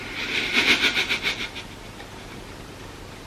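A woman's high-pitched, quavering squeal, pulsing about eight times a second for about a second and a half.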